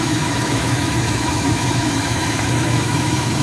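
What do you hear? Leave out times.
A steady low mechanical hum, like an engine or motor running at idle, over a constant background noise.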